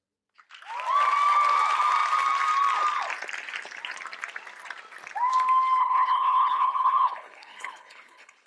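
Audience applauding and cheering, starting about half a second in, with two long high-pitched cheers held over the clapping, then fading out near the end.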